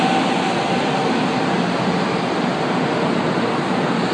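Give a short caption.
São Paulo Metro K-fleet train K03 pulling into an underground station platform: steady rumble and running noise of the train with a faint steady hum, echoing in the station box.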